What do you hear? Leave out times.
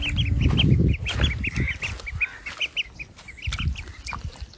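Ducklings peeping in fast runs of short, high chirps, with a few lower calls mixed in and some low rumbling noise at times.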